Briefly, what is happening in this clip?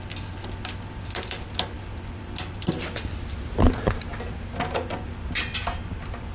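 Irregular light clicks and taps of a hand handling the brittle, cracked electrical wiring against the metal frame of a 1980 Powermatic Model 95 scroll saw.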